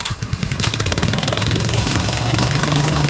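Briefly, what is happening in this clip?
Honda 21-inch self-propelled lawn mower's petrol engine being pull-started: a couple of clicks, a brief rattle of the starter rope.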